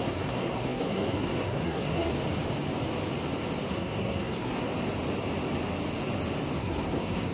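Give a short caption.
Organic fertilizer pellet production line machinery running: a loud, steady mechanical drone of motors, fans and conveyors, with a few faint steady tones in it.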